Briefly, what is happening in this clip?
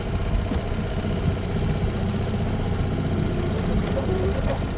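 Boat's outboard motor running steadily, an even low hum under the boat.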